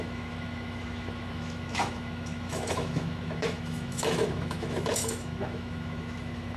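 Kittens batting a plastic spoon and a small box across a tile floor: irregular light taps, clatters and scrapes, a few of them in quick clusters, over a steady low hum.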